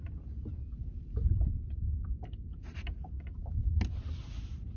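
Low rumble of wind and water around a small open boat at sea, with a few sharp knocks and a brief hissing rush of noise about four seconds in.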